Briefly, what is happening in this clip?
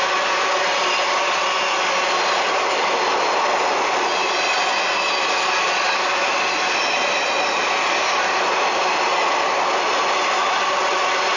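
Passenger train hauled by a WAP7 electric locomotive passing at speed, its wheels running on the rails.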